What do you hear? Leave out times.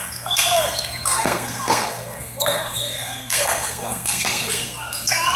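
Table tennis balls clicking off rackets and tables in rallies.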